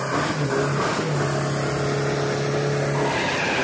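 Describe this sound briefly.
Drag-racing Isuzu pickup's turbodiesel engine held at high, steady revs through a burnout, the rear tyre spinning on the track.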